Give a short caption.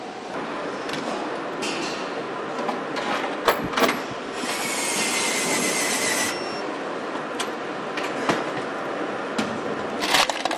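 Car assembly-line noise.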